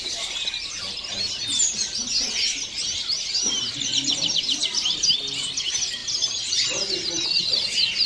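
Many caged canaries singing and chirping at once, a dense chorus of overlapping high chirps and rapid trills.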